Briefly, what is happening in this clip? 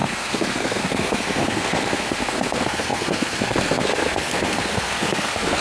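Snowstorm precipitation falling on the forest: a steady hiss with dense, irregular ticks and pattering.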